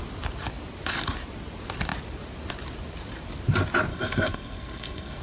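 Trading cards being handled and set down on a table: faint slides and light clicks of card stock, with one sharp tap about a second in and a short run of soft rustles near the four-second mark.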